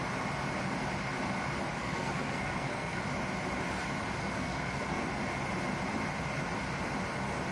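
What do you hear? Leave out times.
Steady running noise of a passenger train at speed, heard from inside its last coach: an even rumble of wheels on rail with a few faint steady tones above it and no distinct rail-joint clicks.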